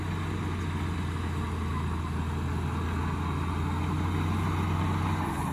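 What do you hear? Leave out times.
LiuGong crawler bulldozer's diesel engine running steadily under load as the dozer pushes a blade of soil.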